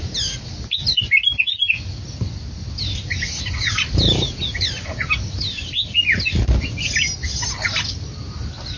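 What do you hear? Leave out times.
White-eyes chirping at the nest: a near-continuous stream of short, high, downward-sliding chirps.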